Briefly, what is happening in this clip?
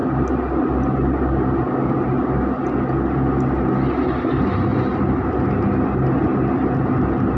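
Electric cooktop running under a pan of cooking dosa batter: a steady whirring hum with a low electrical drone, and a few faint ticks.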